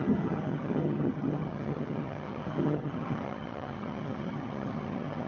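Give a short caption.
GO Transit MPI MP40PH-3C diesel-electric locomotive 614 running as its commuter train rolls slowly into the station.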